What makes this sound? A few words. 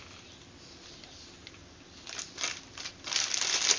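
plastic bag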